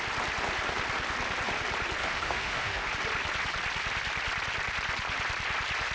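Studio audience applauding steadily, dying away right at the end.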